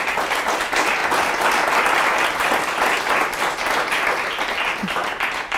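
Small audience applauding, steady clapping that eases slightly near the end.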